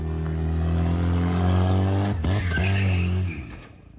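Honda Civic's four-cylinder engine revving hard and holding high revs as the car slides on concrete, with tire squeal. About two and a half seconds in, the engine note stutters and wavers as the wheels hop, and about a second later it drops off abruptly as the driver lifts off.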